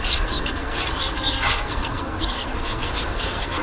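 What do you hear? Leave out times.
Daurian jackdaws calling.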